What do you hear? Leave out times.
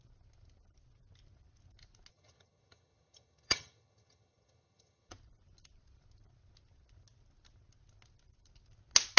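Wood logs burning in an open fireplace, crackling with scattered small snaps and a few sharp pops.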